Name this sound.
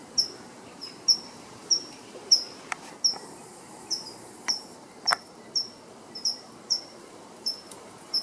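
chirping animal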